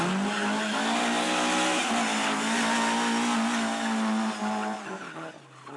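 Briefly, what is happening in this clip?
Rally cars' engines revving hard and dropping again and again as they accelerate and brake through a tight tyre-marked course, with tyre squeal and skidding on concrete.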